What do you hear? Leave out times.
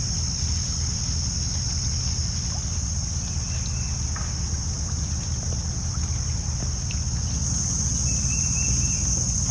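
Steady high-pitched insect chorus of crickets over a low rumble. A few faint short chirps sound now and then.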